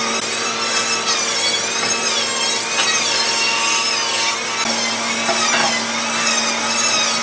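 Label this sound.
power tool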